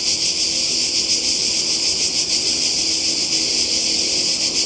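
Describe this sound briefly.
Cicadas singing together in one steady, high-pitched buzz that never breaks.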